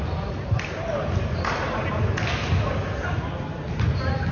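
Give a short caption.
Indistinct voices of volleyball players talking in a large, echoing gym, with scattered sharp knocks of balls bouncing on the hardwood court.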